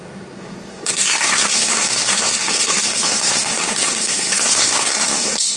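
High-voltage arc from a flyback transformer, drawn between a steel hex key and a steel square: a crackling hiss that starts suddenly about half a second in and runs steadily for about four and a half seconds, ending with one sharp snap as the arc breaks off.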